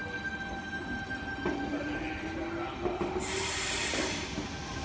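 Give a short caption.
Tangara electric train pulling along the platform.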